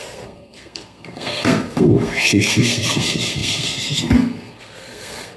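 Rubbing and scraping of a screwdriver and hands working the wire connectors inside an opened gas water heater, starting with a sharp click about one and a half seconds in and followed by a rapid run of small ticks that fades near the end.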